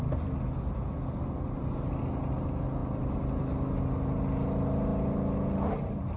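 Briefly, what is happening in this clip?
Ford Mustang GT's 5.0 V8 heard from inside the cabin, revving up under throttle several times. On lift-off the exhaust crackles and pops, the sound of a burble (pops-and-bangs) tune that engages between about 3,000 and 5,000 rpm.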